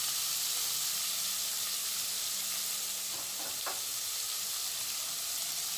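Chicken pieces with onion and garlic sizzling steadily in hot oil in a pot as they begin to brown, stirred with a wooden spoon, with a couple of faint knocks about three and a half seconds in.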